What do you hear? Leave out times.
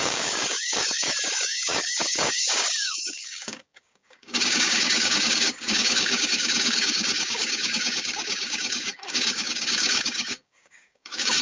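Angle grinder running against a metal bar in a vise, grinding the square section of a wheellock's main shaft.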